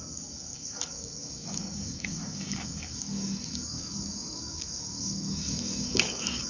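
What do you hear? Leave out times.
Steady high-pitched insect chorus, with scattered sharp clicks and cracks from a dried red bead tree (manjadi) pod being split open by hand.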